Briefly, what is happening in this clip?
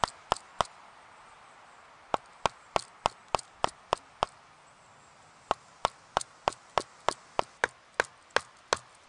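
A wooden log mallet striking the handle of a carving chisel, cutting into a split log.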